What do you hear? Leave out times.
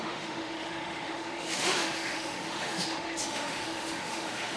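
Water from a bathtub faucet running steadily into a plastic measuring jug, filling it.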